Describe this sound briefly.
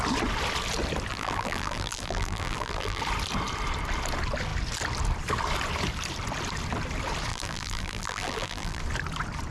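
Water sloshing against the hull of a Field & Stream Eagle Talon 12 fishing kayak, with wind rumbling on the microphone and scattered sharp knocks and clicks throughout.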